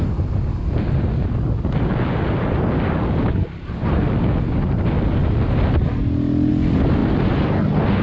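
Wind buffeting the microphone on a moving motorcycle, with the motorcycle engine running steadily underneath. The sound dips briefly about three and a half seconds in.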